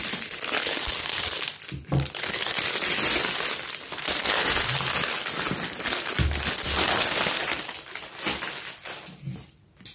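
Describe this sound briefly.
Clear plastic film wrap being pulled and peeled off a cosmetic vanity case by hand, crinkling and crackling in a run of bursts with a few short pauses.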